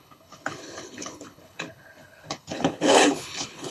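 Hard plastic toy parts clicking and rubbing against each other as they are fitted together, with a louder scraping rub about three seconds in.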